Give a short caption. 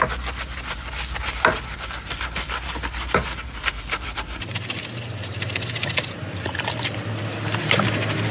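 Bristle wheel brush scrubbing a soapy alloy car wheel, a continuous wet rubbing and scraping.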